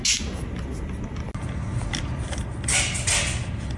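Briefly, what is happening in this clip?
Light clicks and short scraping rustles from handling plastic steering-wheel trim parts and a screwdriver, over a steady low hum.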